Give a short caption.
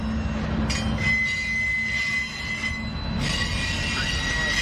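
Norfolk Southern freight train passing close by.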